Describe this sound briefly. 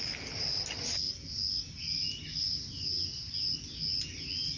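An insect chirps in a steady, evenly pulsing high trill throughout.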